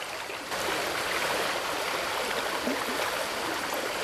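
River water flowing over a shallow riffle: a steady rushing of water that gets louder about a second in.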